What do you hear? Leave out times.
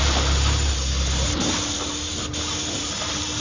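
Paint spray gun on an extension pole spraying a top coat onto a metal rain gutter: a short burst of spray hiss.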